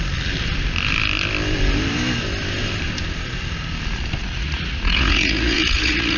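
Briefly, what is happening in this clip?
2019 KTM 350 EXC-F's single-cylinder four-stroke engine, heard from on board as the bike is ridden, the throttle opened and closed again and again so the pitch keeps rising and falling.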